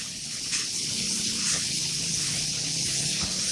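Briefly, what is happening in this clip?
Scattered sharp slaps and snaps from a pencak silat practitioner's fast strikes and stances, over a steady high hiss.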